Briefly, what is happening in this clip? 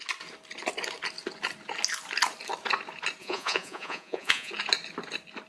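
Close-miked eating sounds of a person eating pork-bone soup: chewing and biting, with many small crunches, wet mouth clicks and a few louder bursts.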